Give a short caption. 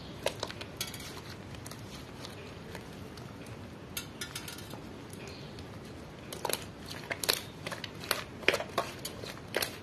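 Clear slime with glitter eyeshadow mixed in, stretched and squeezed by hand, giving sharp sticky clicks and pops.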